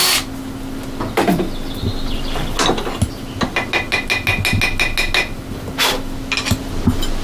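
A cordless drill runs in the hole of a knife handle and stops just under half a second in. Light clicks and taps follow as the handle is worked at the vise and the blade tried in it, with a quick run of about seven clicks a second around the middle.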